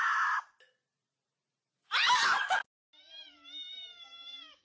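A small tabby kitten meowing for food: one long, wavering meow in the second half. Earlier there are two short, loud cries.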